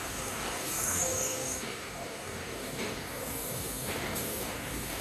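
Three-spindle CNC mortising machine running, its router spindles giving a steady whine over the noise of cutting wood. Two short bursts of high hiss come about half a second in and again near the end, with a few sharp clicks.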